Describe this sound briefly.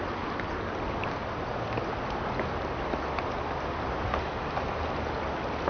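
Steady rush of shallow river water flowing around and past stone stepping blocks, with scattered faint ticks.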